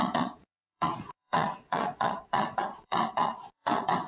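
Stylus tip knocking against the glass of an interactive display screen as words are handwritten on it: about ten sharp, irregular taps, each dying away quickly.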